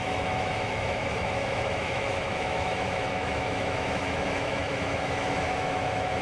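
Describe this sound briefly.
Gleaner S96 combine harvesting soybeans: engine and threshing machinery running steadily under load. A low rumble carries a steady high whine.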